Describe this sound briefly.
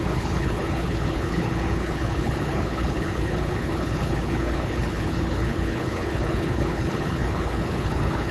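2003 ANCA PGX CNC tool grinder running under power, coolant spraying inside its closed enclosure: a steady hiss of spray over a machine hum with a few faint steady tones.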